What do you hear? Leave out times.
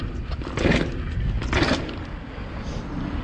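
Canyon Sender downhill mountain bike clattering down a paved staircase.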